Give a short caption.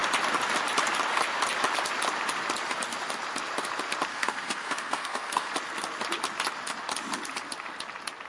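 Stadium crowd applauding. It swells at once.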